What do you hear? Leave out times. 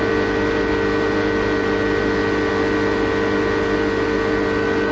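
Fieldpiece MR45 refrigerant recovery machine running: a steady motor-and-compressor hum with several pitched tones.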